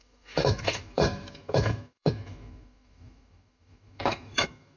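Hard, dried stockfish pieces knocking against the pot as they are put in: about five sharp knocks in the first two seconds, then two more near the end.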